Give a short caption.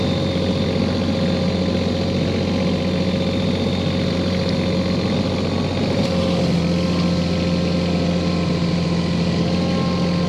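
Kioti CK4010 compact tractor's diesel engine running steadily as the tractor drives back and forth with its front loader.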